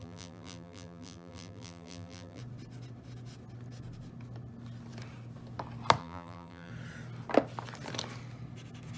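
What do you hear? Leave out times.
Felt-tip nib of a Spectrum Noir alcohol marker rubbing over paper in rapid short coloring strokes.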